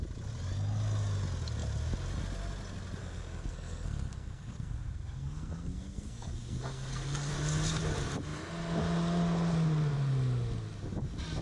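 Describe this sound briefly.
Off-road 4x4 engines pulling at low speed over rough ground, with branches cracking and scraping against the body and tyres crunching over dirt and gravel.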